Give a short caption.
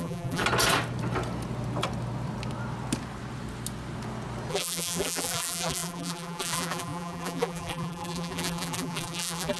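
Packages and plastic containers being handled in an open refrigerator freezer compartment: scattered clicks, knocks and rattles.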